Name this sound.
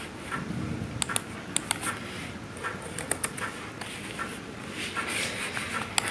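laptop touchpad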